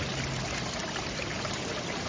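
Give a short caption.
Seawater rushing and trickling over shore rocks and through tide pools, a steady, unbroken wash of water.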